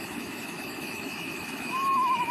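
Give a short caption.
Steady rushing of a shallow stream over rocks.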